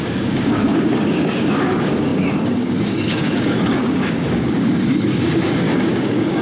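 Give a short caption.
Loaded intermodal container wagons of a freight train rolling steadily past at close range. The wheels rumble on the rails, with repeated clicks as they run over the rail joints.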